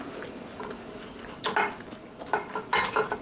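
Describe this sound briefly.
A metal fork clinking and scraping against a plate as food is picked up, in scattered sharp clicks.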